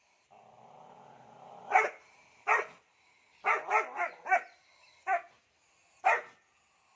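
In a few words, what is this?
dog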